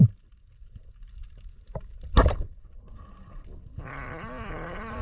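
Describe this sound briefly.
Underwater sound at a diver's camera: a low rumble with a few sharp knocks.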